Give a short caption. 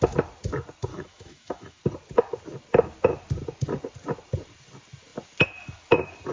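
Stone pestle (tejolote) pounding and grinding food in a volcanic-stone molcajete.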